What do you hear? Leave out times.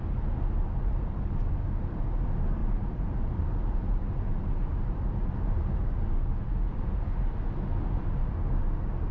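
Steady tyre and road noise heard from inside the cabin of a Tesla electric car cruising at freeway speed, with no engine sound.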